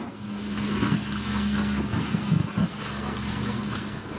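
A steady low engine hum, with a few dull knocks around the middle.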